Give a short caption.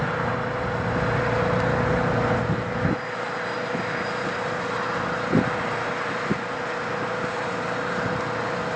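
GE diesel-electric freight locomotives, CN ET44AC 3000 leading an ES44AC, working past with a steady engine rumble and a constant high whine.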